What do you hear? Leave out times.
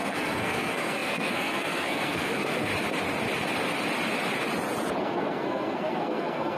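Muddy floodwater of a mountain river in spate rushing over stones: a steady, loud, unbroken rush of water.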